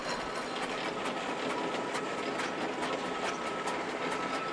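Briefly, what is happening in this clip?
Steam traction engines driving past at walking pace, with the close, continuous clanking and rattling of their gearing and motion work.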